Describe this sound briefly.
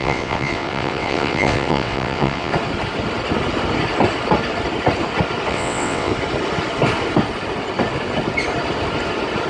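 Bahauddin Zakariya Express passenger coaches running along the line, heard from an open carriage window: a steady rumble with the wheels clacking over rail joints.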